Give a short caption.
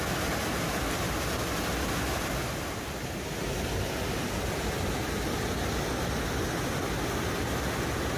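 Mountain stream rushing over granite slabs and boulders: a loud, steady rush of water.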